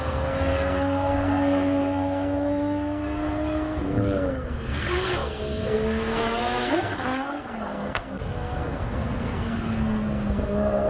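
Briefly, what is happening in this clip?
Drift car running sideways: the engine's revs swinging rapidly up and down with the throttle while the tyres squeal and skid.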